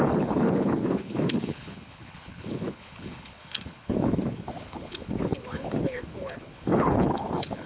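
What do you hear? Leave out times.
A horse galloping on grass, its hoofbeats drumming in a steady rhythm.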